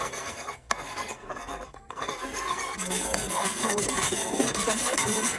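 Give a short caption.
A metal spoon stirring and scraping in an aluminium pot of coconut milk boiling and frothing on a gas burner.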